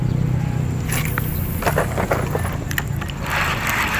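A low steady hum with scattered clicks and scraping of handling about one to three seconds in. The hum fades about three seconds in, and a steady hiss takes over.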